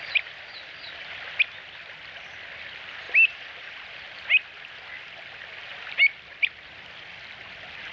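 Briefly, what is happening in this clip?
Short, sharp bird calls over a steady hiss.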